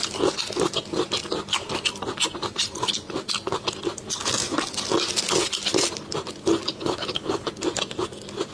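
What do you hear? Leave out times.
Close-miked eating of bone marrow: wet chewing and mouth clicks, mixed with a metal spoon scraping marrow out of a split roasted bone.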